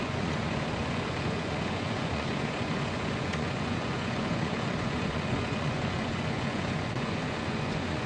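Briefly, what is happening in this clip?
A vehicle engine idling steadily under a constant hiss.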